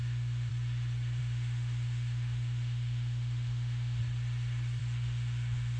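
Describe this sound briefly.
Hot-air heat gun running steadily, a constant low hum with a rush of blown air, as it shrinks heat-shrink tubing over a capacitor's soldered wire joints.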